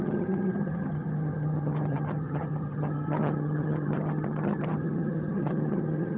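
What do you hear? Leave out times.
Yamaha YZF-R25 parallel-twin engine running under way.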